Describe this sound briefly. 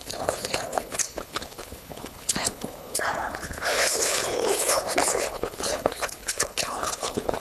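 Close-miked eating of sauce-coated rabbit leg.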